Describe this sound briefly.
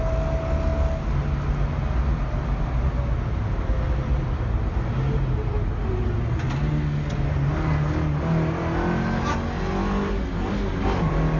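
Mk2 Ford Escort rally car's engine heard from inside the cabin while driving, the revs rising and dropping through the gears.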